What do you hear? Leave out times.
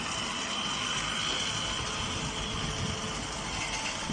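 Vertical grass-and-straw baling machine with its feed conveyor running steadily.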